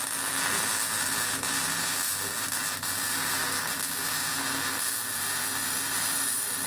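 Electric arc welding on a steel beam: a loud, steady hiss of the welding arc that starts abruptly and cuts off sharply when the arc is broken near the end.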